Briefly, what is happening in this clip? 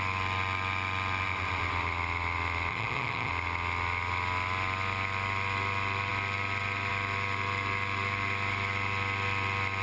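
Paramotor engine and propeller running steadily as heard from the pilot's seat in flight.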